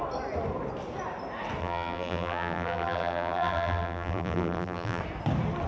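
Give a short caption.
A basketball being dribbled on a hardwood gym floor during a game, the bounces echoing in the large hall, under voices of players and spectators.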